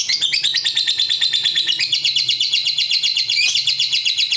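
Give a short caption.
Lovebird giving a long ngekek: a rapid, high-pitched chattering trill that runs on without a pause.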